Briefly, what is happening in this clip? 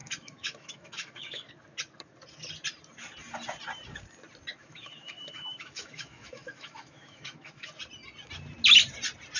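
Budgerigars chirping softly while pecking at seed and strawberry.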